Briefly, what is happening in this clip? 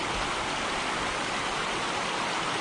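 Small creek flowing over rocks: a steady, even rush of water.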